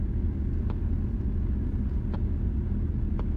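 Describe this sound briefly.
Steady low rumble of a car driving, heard from inside the cabin, with faint scattered pops of distant aerial fireworks.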